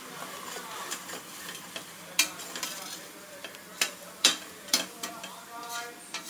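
A metal ladle stirring and scraping a spiced onion masala in a metal pressure-cooker pot over a steady sizzle of frying oil. The ladle clinks sharply against the pot a few times, loudest about halfway through.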